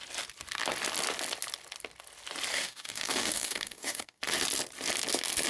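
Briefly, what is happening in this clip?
Translucent-base crunchy slime with cube add-ins ('Potato Salad Cube') being squeezed and pressed by hand. It gives a dense, continuous crackling crunch with a couple of brief breaks.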